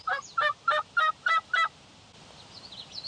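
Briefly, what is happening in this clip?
Turkey yelping.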